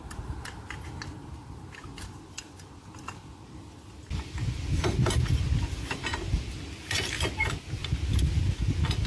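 Light metallic clicks and clinks as new brake pads are worked into a Polaris RZR's front brake caliper bracket, with duller knocks and handling noise from about halfway.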